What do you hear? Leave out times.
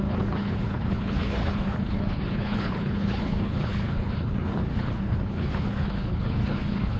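Mercury outboard motor running steadily as the skiff moves along, with wind buffeting the microphone and water splashing along the hull.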